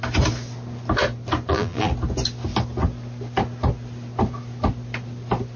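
An irregular run of small sharp clicks and knocks from hands handling a bar clamp and plastic resin cups on a workbench, the loudest knock about a second in. A steady low hum runs underneath.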